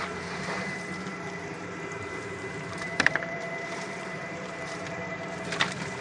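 Screw press running steadily as it squeezes shrimp shells, a continuous machine drone with a thin steady whine. Two sharp cracks stand out, about three seconds in and near the end.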